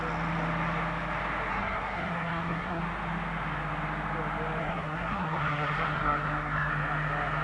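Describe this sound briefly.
A steady engine drone with a broad rushing hiss.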